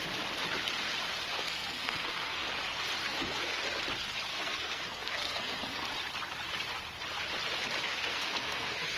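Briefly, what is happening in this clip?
Water rushing and splashing along the hull of a wooden sailing canoe under way through choppy water, with wind on the microphone.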